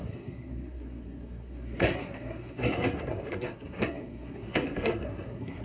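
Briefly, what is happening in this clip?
JCB tracked excavator's diesel engine running steadily under load while its toothed bucket digs and scrapes into packed soil and stone.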